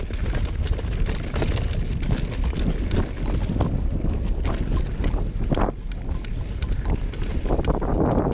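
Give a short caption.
Mountain bike rolling fast over a dirt singletrack: constant tyre and suspension rumble under wind buffeting the camera's microphone, with frequent small clicks and rattles from the bike.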